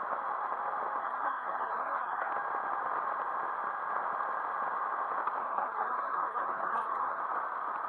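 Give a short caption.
Motorcycle riding at speed: steady engine and wind noise.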